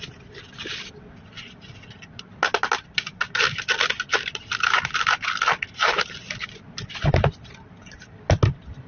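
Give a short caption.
A set of protective pads being handled: mesh fabric, straps and hard plastic caps.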